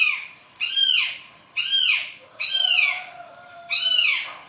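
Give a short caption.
A kitten meowing over and over.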